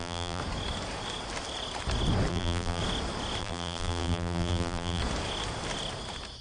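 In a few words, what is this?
rain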